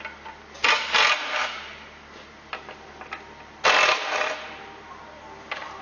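Cordless power driver with a Torx bit run in two short bursts, about half a second in and again past three and a half seconds in, undoing the two T30 Torx bolts that hold the oil pickup pipe inside a removed sump. Light metal clicks in between.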